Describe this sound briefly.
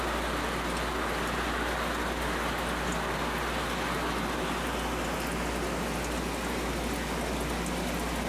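Steady splashing and bubbling of an aquarium's water circulation, like rain falling on water, with a low steady hum beneath it.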